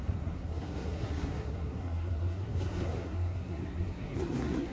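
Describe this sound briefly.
Norfolk Southern freight train rolling past.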